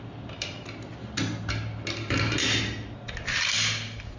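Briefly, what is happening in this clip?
Steel parts of an AK-47 clicking, clinking and scraping as they are handled and fitted together.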